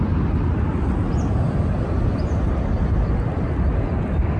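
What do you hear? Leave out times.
A steady rushing of wind and sea surf, with a handful of short, high bird chirps scattered through.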